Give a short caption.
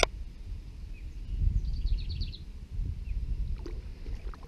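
Handling noise from a kayak as a smallmouth bass is held over the side and released into the river.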